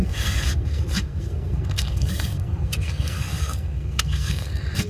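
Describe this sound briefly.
Hands and a stick digging and scraping through wet mud: a run of short, irregular scrapes and rubs over a steady low rumble.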